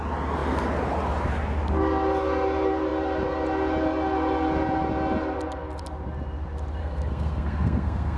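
Locomotive horn sounding a long multi-tone chord as a train approaches a grade crossing. It starts about one and a half seconds in, breaks briefly near the end and then sounds again, over a steady low rumble.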